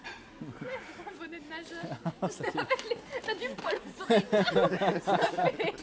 Recording of the clients in the supermarket just before Christmas.
France, 24 December